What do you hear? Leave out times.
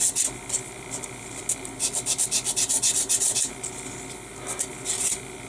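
A small plastic model wheel rubbed back and forth on a flexible sanding stick to smooth the seam of its glued halves.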